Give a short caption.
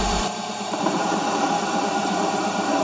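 Small EMCO Unimat SL hobby lathe running steadily under power, its cutting tool turning a steel workpiece.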